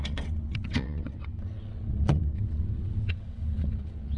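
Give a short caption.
Short metallic clicks and clanks from a trailer coupler being latched onto a ball hitch and its pins handled.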